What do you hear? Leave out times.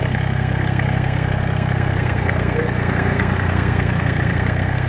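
Massey Ferguson GC1710 sub-compact tractor's three-cylinder diesel engine running steadily.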